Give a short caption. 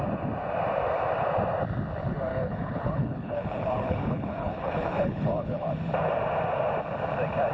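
AO91 amateur satellite FM downlink on two metres, heard through a Yaesu FT-817's speaker: a steady rushing hiss with weak, garbled voices of amateur stations breaking through the noise.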